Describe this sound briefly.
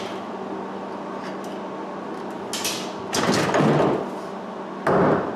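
A hammer knocking a wooden 2x4 brace loose from between a steel roll-cage hoop.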